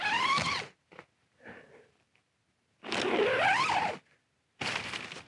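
Zip on a Berghaus Cheviot 2 tent's flysheet door being pulled open in three long strokes, each a buzzing run that rises in pitch as the pull speeds up.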